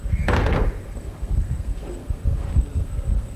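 A clunk about half a second in as a desk telephone handset is put down on its cradle, followed by irregular low bumping.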